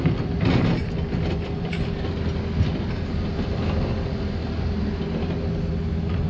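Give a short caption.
Takeuchi mini excavator's diesel engine running steadily under load with a steady whine, as it digs and roughs in a dirt bank; a few sharp clanks of the bucket.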